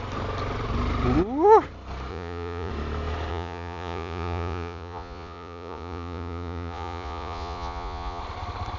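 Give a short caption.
Honda XRE300's single-cylinder engine running under way.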